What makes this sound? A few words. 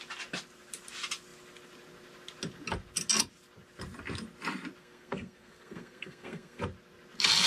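power drill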